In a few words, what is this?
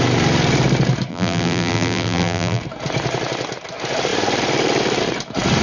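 quilting machine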